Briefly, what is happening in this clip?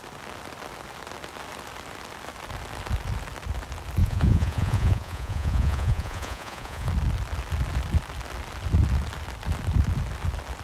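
Steady hiss of rain.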